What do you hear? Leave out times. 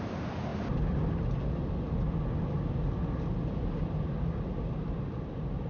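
Hurricane-force wind gusting across the microphone.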